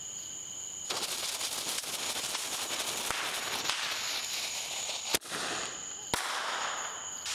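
A firework spraying sparks with a steady hiss, starting about a second in, and two sharp pops about a second apart near the end.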